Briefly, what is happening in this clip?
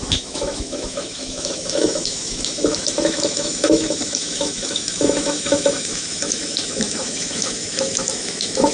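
Bathroom tap running a thin stream into a sink.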